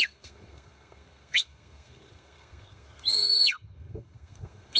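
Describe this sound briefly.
Shepherd's whistle commands to a border collie working sheep.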